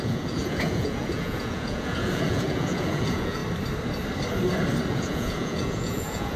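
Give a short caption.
Amtrak ACS-64 electric locomotive sounding its horn in several separate blasts as it approaches.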